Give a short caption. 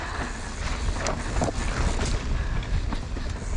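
Mountain bike being ridden fast down a dirt trail: wind buffeting the bike-mounted camera's microphone, with tyre rumble and knocks and rattles from the bike over rough ground.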